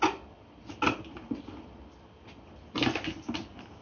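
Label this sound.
cat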